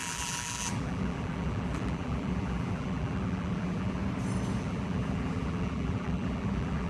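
Handheld electric rotary engraving tool running with a high, hissing whine that cuts off suddenly about half a second in. A steady low machine hum continues underneath.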